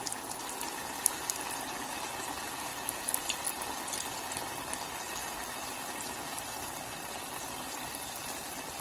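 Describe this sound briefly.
Battered banana chunks deep-frying in hot oil: a steady sizzle with scattered crackling pops.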